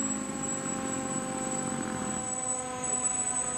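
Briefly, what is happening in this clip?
Sirens of two Seagrave fire trucks responding past the listener.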